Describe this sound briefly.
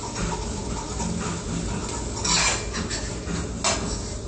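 Metal fork clinking and scraping against a frying pan while turning chicken pieces.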